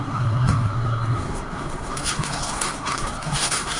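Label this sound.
card pack wrapper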